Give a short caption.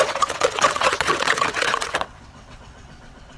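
Hand-washing of milk bottles and utensils.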